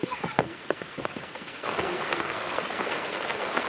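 Steady hiss of water, like rain or a running stream, starting abruptly about two seconds in. Before it, short voice sounds and a few sharp clicks.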